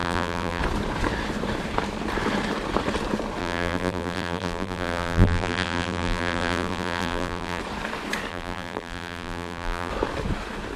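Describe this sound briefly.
Mountain bike riding a dry dirt singletrack: steady tyre noise on the dirt with scattered knocks and rattles from the bike, and wind buffeting the microphone.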